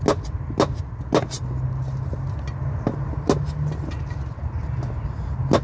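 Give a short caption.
Kitchen knife chopping vegetables.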